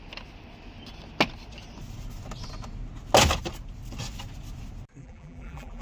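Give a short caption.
Plastic trim clips snapping as the Tesla Model 3/Y steering column trim is pried off and taken apart with a plastic pry tool. Several sharp clicks.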